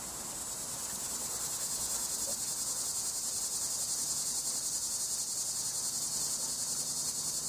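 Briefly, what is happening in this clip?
Cicada singing.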